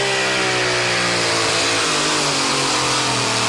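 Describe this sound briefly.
Blown engine of a two-wheel-drive pulling truck at full throttle, dragging a weight-transfer sled, its pitch wavering up and down as the tyres bite and spin.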